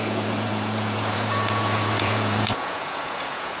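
Low, steady drone of a Lockheed Martin AC-130J's four turboprop engines and propellers overhead, cut off abruptly about two-thirds of the way through with a sharp click, leaving only a faint hiss. A couple of smaller clicks come just before the cutoff.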